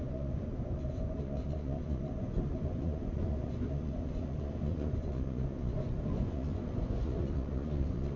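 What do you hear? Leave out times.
RER B electric commuter train running at speed, heard from inside the driver's cab.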